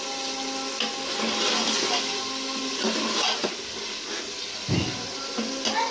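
Metal ladle stirring a simmering curry of apple gourd and meat in a pressure-cooker pot on a gas flame, with a steady sizzle. Several sharp clinks of the ladle on the pot come through.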